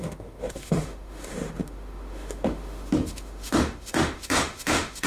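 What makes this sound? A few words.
hammer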